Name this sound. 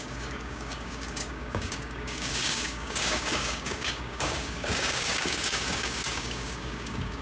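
card packaging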